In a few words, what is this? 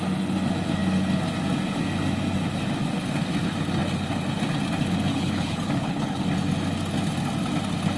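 combine harvester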